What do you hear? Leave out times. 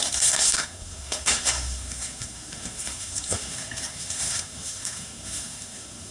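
Foil wrapper of a Yu-Gi-Oh! booster pack crinkling loudly as the freshly torn pack is pulled open and the cards are slid out.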